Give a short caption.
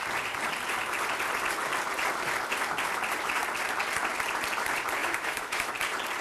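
Sustained applause from a large audience giving a standing ovation.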